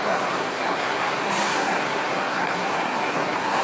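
Steady street traffic noise of buses and cars, with two short high-pitched hisses, one about one and a half seconds in and one near the end.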